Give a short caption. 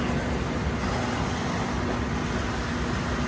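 Fire apparatus engine running steadily to power the pumps, with the hiss of hose streams spraying.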